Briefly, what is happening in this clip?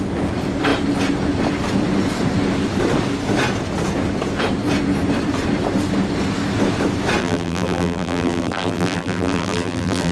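Freight train rolling by: wheels clicking over rail joints over a steady low diesel drone.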